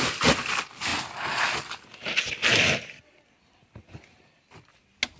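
Plastic sack rustling and crinkling as clothes are pulled out of it and handled, for about three and a half seconds, then only a few faint clicks.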